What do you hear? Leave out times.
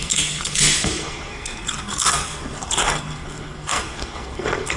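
A crispy seroja snack crunching as it is broken and bitten.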